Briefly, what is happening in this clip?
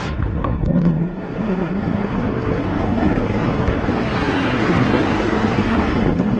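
Wind buffeting the climber's body-worn action-camera microphone, a loud, continuous rumbling rush.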